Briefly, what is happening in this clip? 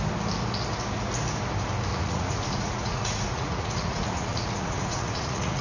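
Meat frying in oil in a wok on a portable gas stove: a steady sizzle with scattered crackles and pops, over a low steady hum.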